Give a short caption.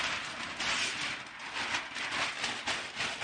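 White packing paper crumpled by hand and pushed into a cardboard shipping box, a continuous crackling rustle.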